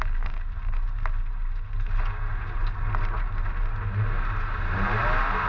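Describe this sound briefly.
BMW M30B35 3.5-litre straight-six in an E30 coupé running hard under load at racing speed, with sharp ticks and knocks scattered through.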